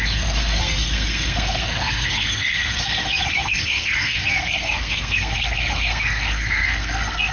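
Birds chirping, with many short, quickly repeated high chirps. A lower series of short calls comes in about one and a half seconds in and stops about five and a half seconds in.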